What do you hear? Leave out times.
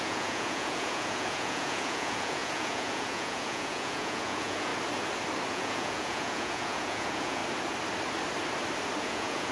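Torrential rain falling steadily on wet ground and brick paving, a loud, even hiss with no let-up.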